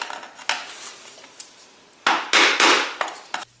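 Hammer striking a screwdriver used as a chisel, chipping hardened aluminum off the foundry's steel bucket shell. There are several sharp metal strikes, the loudest three in quick succession just past halfway.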